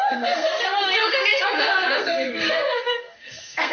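Several young women laughing together, loud and unbroken for about three seconds before it dies away.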